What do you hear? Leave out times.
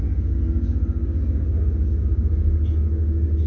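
Diesel engines of asphalt paving machines, tandem drum rollers and a paver, running steadily as a low rumble with a steady hum, rising and falling in loudness.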